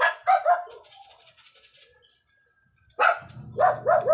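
A dog barking in two quick bouts: three sharp barks at the start, then four more about three seconds in.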